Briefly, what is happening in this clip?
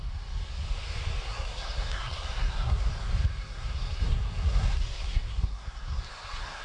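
Jet engines of an Airbus A320-family airliner running at low taxi power as it rolls past: a steady jet whine and hiss over a low, uneven rumble.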